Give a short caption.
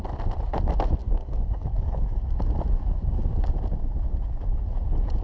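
Wind buffeting the microphone of a skydiver's head-mounted camera while descending under an open parachute canopy.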